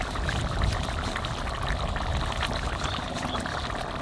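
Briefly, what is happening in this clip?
Chicken curry simmering and bubbling in an iron karahi.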